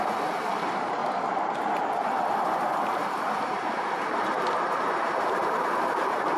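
Steady hiss of distant road traffic, slowly growing a little louder.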